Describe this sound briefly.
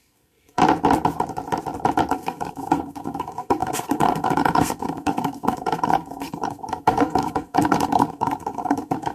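Fingertips tapping rapidly on a paper page of a spiral-bound sketchbook, mimicking piano playing.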